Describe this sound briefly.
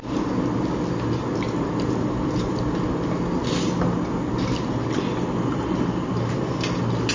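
Eating sounds: irregular wet squishing, smacking and small clicks of a rice and fish curry meal being mixed and eaten, over a steady low hum.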